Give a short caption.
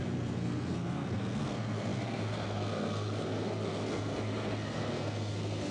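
Vintage hydroplane racing boats' Allison V-12 aircraft engines running flat out at racing speed: a loud, steady, low drone.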